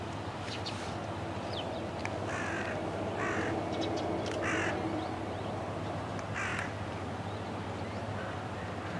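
A crow cawing four times, short harsh calls spread over a few seconds, over steady background noise.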